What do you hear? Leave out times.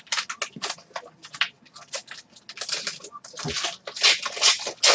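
Foil trading-card pack wrappers crinkling and tearing as a pack is opened, with the cards rubbing and sliding against each other: a dense run of short, sharp crackles and rustles with brief pauses.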